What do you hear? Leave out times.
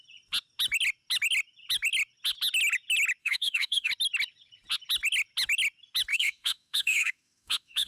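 Sooty-headed bulbuls giving excited, quarrelling chatter calls in rapid bursts, one after another with short gaps: a lure call used to draw wild bulbuls in. A thin steady high tone runs underneath.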